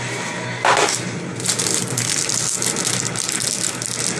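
A sharp plastic snap about a second in, then steady crackly crinkling of plastic packaging as a pack of baseball cards is opened by hand.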